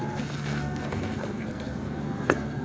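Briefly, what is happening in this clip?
A boat engine runs with a steady low drone over the wash of water, with a few sharp knocks along the way.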